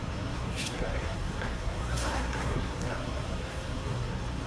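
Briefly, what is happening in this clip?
Steady low hum of studio equipment, with a few faint clicks of metal tools on glass and pipe, and faint voices in the background.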